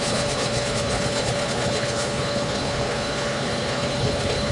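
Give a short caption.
Hand block sanding of body filler on a car's wheel arch: a sanding block rubbing back and forth in continuous strokes, over a steady hum.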